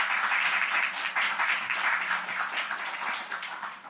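Audience applauding, starting suddenly and slowly dying away.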